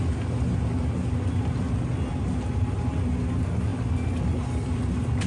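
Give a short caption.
Steady low rumble of a ramen kitchen's gas burners and range-hood extractor running under the steaming noodle boiler.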